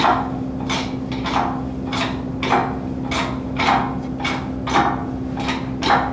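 Hydraulic pump of a Pittsburgh 2-ton engine hoist being worked by its handle under the load of a roughly 370-pound milling machine: a steady rhythm of short, falling swishing creaks, a little under two a second, over a faint steady hum.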